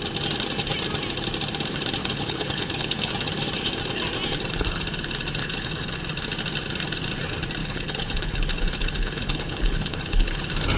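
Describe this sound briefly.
Mopeds idling steadily, the nearest engine loudest, with a rapid small-engine clatter.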